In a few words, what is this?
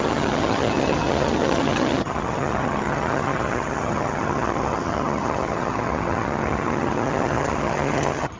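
road traffic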